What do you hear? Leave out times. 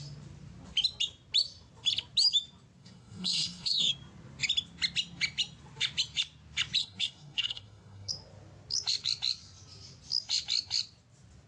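Long-tailed shrike (cendet) singing: fast runs of short, sharp, high chattering notes, broken by brief pauses.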